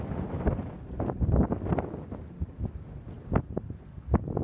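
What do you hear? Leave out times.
Wind buffeting the microphone in irregular gusts, a low rumbling roar.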